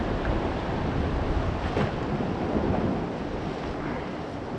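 Sea surf washing against a rocky shore, with wind buffeting the microphone; a sharp click sounds about two seconds in and another near the end.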